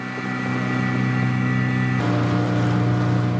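Small outboard motor on an inflatable dinghy running steadily under way at a constant pitch, its tone shifting slightly about two seconds in.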